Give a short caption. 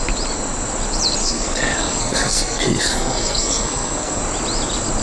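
A steady, high-pitched insect drone.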